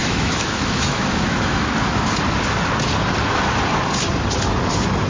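Road traffic on a busy street: steady car and tyre noise, with one vehicle passing loudest about three to four seconds in. Short faint clicks run over it.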